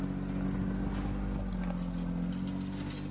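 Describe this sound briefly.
Engine of a side-by-side utility vehicle (UTV) running under throttle, its pitch rising slightly and holding.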